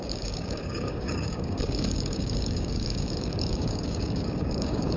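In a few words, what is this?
bicycle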